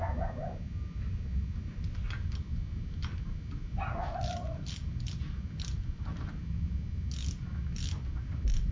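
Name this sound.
hand tools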